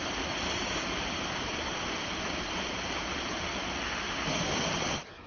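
Waterfall pouring down a rock face: a steady, dense rush of falling water that starts suddenly just after the beginning and cuts off about five seconds in.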